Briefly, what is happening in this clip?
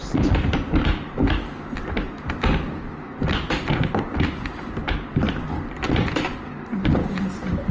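Clear plastic storage box being handled and arranged by hand, giving many irregular knocks, taps and clunks against the plastic.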